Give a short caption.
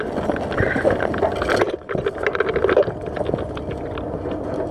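Steady hum of the space station's cabin equipment.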